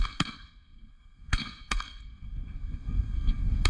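Five revolver shots fired in quick succession: two pairs about a third of a second apart, then a single shot near the end, each with a short echo.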